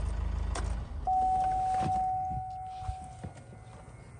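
Chevrolet van's 2.8-litre Duramax four-cylinder turbodiesel idling, then shut off about a second in, its hum stopping. A single warning chime follows and fades over about two seconds, and a door knock comes at the very end.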